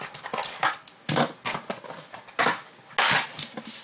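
Trading cards and their foil pack wrappers being handled, giving short, sharp crinkling and rustling bursts about every half second. The loudest burst comes about three seconds in.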